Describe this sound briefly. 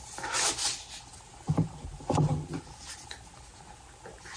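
Ribbon rustling as it is pulled off a rigid cardboard gift box.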